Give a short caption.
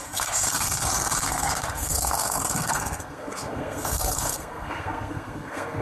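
Pet bulbul moving about, with light rustling and scattered clicks.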